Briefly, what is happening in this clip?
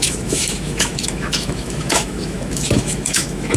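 Close-up mukbang eating sounds: braised pork being bitten, chewed and torn from a big bone by hand, in irregular wet clicks and smacks.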